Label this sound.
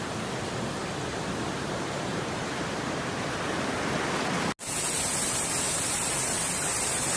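stream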